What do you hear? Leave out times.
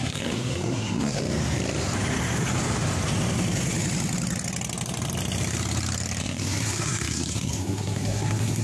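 A steady stream of motorcycles, mostly heavy touring and cruiser bikes, riding past one after another close by, the engine noise swelling and dipping as each group goes by.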